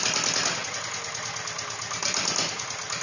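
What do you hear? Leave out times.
Lister TS2 air-cooled two-cylinder diesel engine running just after a cold start, with a fast, even exhaust beat.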